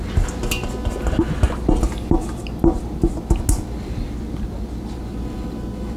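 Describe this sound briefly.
Silicone spatula scraping and knocking against a stainless steel mixing bowl to get out the last of a thick cream-soup mix.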